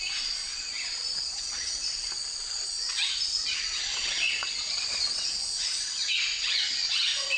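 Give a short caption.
Tropical rainforest ambience.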